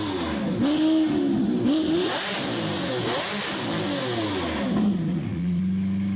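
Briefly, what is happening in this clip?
Lamborghini Aventador S's V12 engine, still on its old exhaust before the RYFT titanium system is fitted. It idles.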